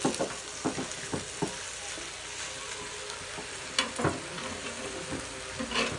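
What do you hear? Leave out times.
Beef and other meat sizzling in a grill pan over a portable gas burner, a steady frying hiss, with scattered clicks and knocks of metal tongs and chopsticks against the pan as raw slices are laid on.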